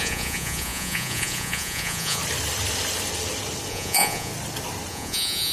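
Fish and masala sizzling in a kadai as hot water goes in and is stirred with a steel spatula, with one sharp clank of the spatula on the pan about three and a half seconds in. A louder hiss starts near the end.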